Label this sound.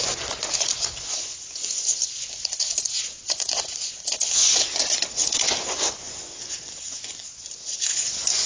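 velcro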